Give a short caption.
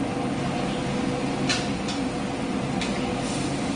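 Steady roar of commercial gas wok burners and the kitchen exhaust hood fan, with a constant hum.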